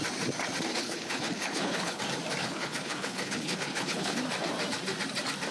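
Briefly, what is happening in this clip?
Miniature 7¼ inch gauge steam locomotive, an 0-4-2 side tank, running along the track.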